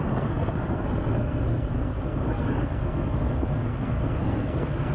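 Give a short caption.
Steady wind rushing over a bike-mounted action camera's microphone at about 25 mph, mixed with the hum of tyres on the road.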